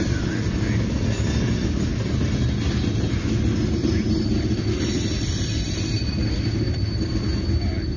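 Freight cars of a CSX manifest train, gondolas and boxcars, rolling past with a steady heavy rumble of wheels on rail. A thin high wheel squeal joins about four and a half seconds in.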